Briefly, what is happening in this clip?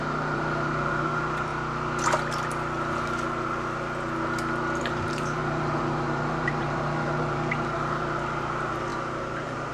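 Floodwater sloshing and splashing as someone wades through a flooded house.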